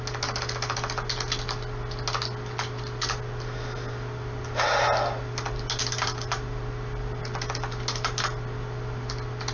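Typing on a computer keyboard: irregular runs of quiet key clicks over a low steady hum, with a brief soft hiss about five seconds in.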